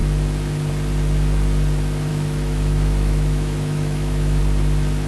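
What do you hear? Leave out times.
Steady electrical mains hum under a layer of hiss.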